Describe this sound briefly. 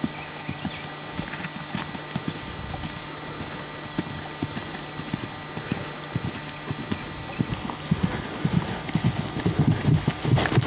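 Horse cantering on a sand arena, its hoofbeats a rhythmic run of dull thuds.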